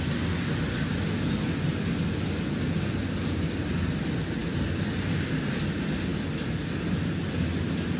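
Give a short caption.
High-capacity hot air popcorn machine running: a steady, loud mechanical rumble with a hiss.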